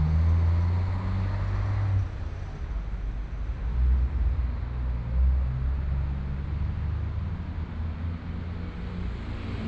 Jianguo N. Rd., Taipei - walking on the Road
walking on the Road, Traffic Sound, Motorcycle Sound, Pedestrians on the road, Binaural recordings, Zoom H4n+ Soundman OKM II